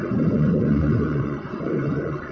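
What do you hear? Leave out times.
A fireworks barrage of firecrackers going off in rapid, unbroken succession, merging into one loud, continuous din.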